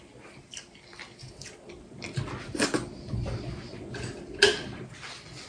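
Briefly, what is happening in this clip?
A person chewing a mouthful of hamburger with the mouth closed.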